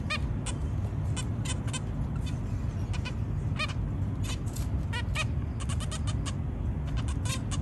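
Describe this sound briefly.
A family of zebra finches, adults and young, calling with short nasal beeps.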